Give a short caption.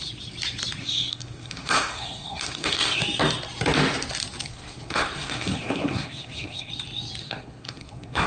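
Thin plastic bag crinkling and rustling as hands grip it and pull it up off a rice cooker, in irregular handfuls with a few sharper crackles.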